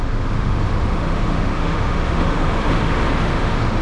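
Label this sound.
road traffic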